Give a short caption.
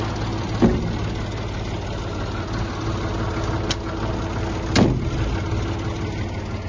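International McCormick 523 tractor engine idling steadily.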